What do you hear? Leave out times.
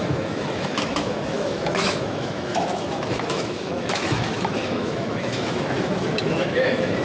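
Metal serving spoons and ladles clinking and clattering against stainless-steel serving trays, in frequent irregular knocks over an indistinct hubbub of voices.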